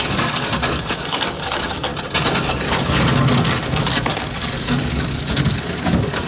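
The metal rear end of an enclosed cargo trailer scraping and grinding along asphalt as the trailer is reversed downhill: a loud, continuous, crackling scrape, like nails on a chalkboard.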